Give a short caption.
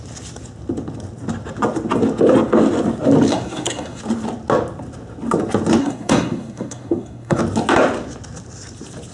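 Hand work on a car's front lamps: a screwdriver and the plastic lamp housings and trim being handled, unscrewed and pried out. It comes as irregular clusters of clicks, scrapes and knocks with short pauses between.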